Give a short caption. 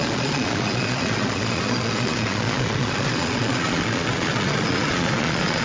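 Passenger cars rolling past on a curve, the wheels squealing against the rail in high thin tones, with some clicking over the rail joints.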